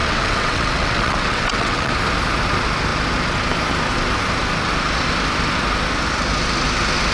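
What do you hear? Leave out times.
Steady low rumble of vehicles and traffic, with a few sharp clicks.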